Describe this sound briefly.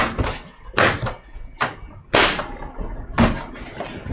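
Front panel of a Kolink Phalanx V2 PC case being pressed onto the chassis, its clips snapping into place.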